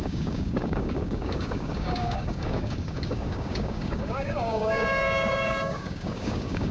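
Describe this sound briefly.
Wind buffeting the microphone over the rush of water along the hull of a heeled sailboat under way.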